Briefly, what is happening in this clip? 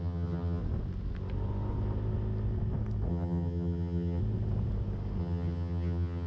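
Honda Vario 125 scooter's engine running at a steady pace while riding, with wind rushing over the microphone.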